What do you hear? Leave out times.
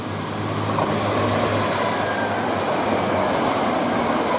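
A KTR8000 diesel limited express train approaching and passing close by.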